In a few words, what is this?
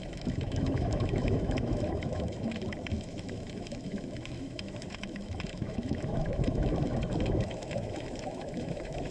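scuba bubbles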